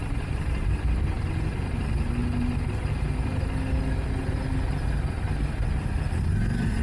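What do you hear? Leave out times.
Harley-Davidson V-twin motorcycle engines running at low revs as learner riders ease off slowly in first gear.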